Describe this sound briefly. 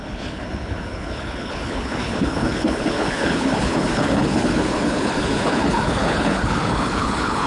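New York City subway train running past the platform.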